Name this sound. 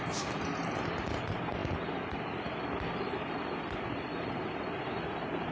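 pops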